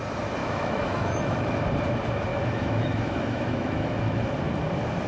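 Electric commuter trains of the E231 and E233 series at a station platform: a steady rail running noise with a faint, steady high tone over it.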